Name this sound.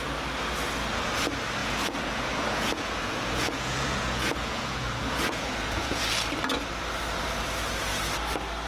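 knife chopping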